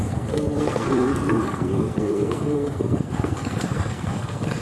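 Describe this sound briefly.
Steady low wind rumble on the microphone.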